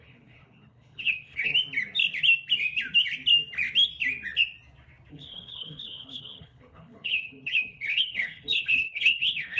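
Caged Pekin robin (red-billed leiothrix) singing in full voice, starting about a second in. It gives two long runs of fast, warbling, slurred notes with a single held note between them.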